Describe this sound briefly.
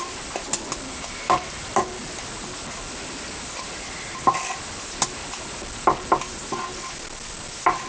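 Wooden butter paddles (Scotch hands) patting and knocking against a mound of freshly churned butter and the board beneath it as the butter is shaped: irregular sharp wooden taps, sometimes in quick pairs, with short pauses between.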